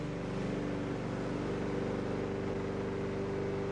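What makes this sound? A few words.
lawn mower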